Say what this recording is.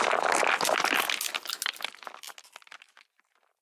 S O 1 Rocks Falling 01
Sound of small rocks hitting the ground. This is a mono one-shot.
Drop, Falling, Foley, Impact, Rocks, Stones